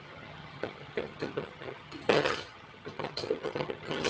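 Metallic clinks and clatter as a perforated steel bracket strap is handled and cut to length with hand tools. There is a louder, longer clatter about two seconds in and a quick run of clinks near the end.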